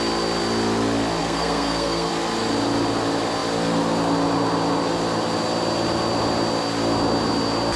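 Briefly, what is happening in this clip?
Handheld electric sheet-metal shear running as it cuts sheet metal: a steady motor hum with a constant high whine.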